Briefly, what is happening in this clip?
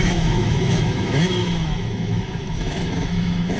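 Motocross bike engine heard from on board, revving up and dropping back over and over as the rider opens and closes the throttle through the corners and straights.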